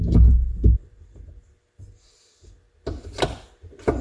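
A transmission drive axle with its gears pushed by hand into an ATV engine case. A low rubbing rumble with a sharp metal click about a third of a second in, then a few knocks as the shaft seats, about three seconds in.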